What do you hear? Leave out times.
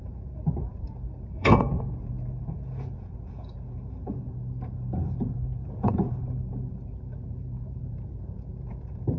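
A saddled horse standing tied on concrete, shifting its feet: scattered sharp hoof knocks.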